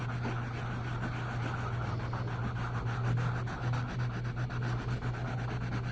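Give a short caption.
Colored pencil scratching on paper in quick small strokes as a flower is coloured in, over a steady low hum.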